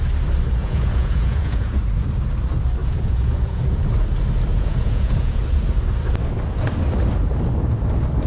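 Wind buffeting the microphone over the steady engine and road rumble of a moving safari vehicle.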